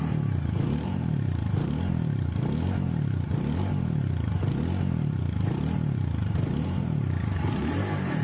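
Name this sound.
motorcycle engine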